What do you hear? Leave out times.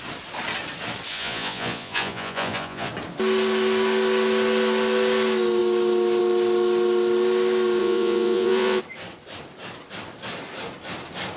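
Steam locomotive hissing in long bursts of escaping steam.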